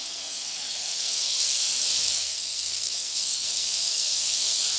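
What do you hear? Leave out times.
Lawn sprinkler heads hissing as compressed air blows the last water out of the underground lines as a fine mist, in a winterizing blowout.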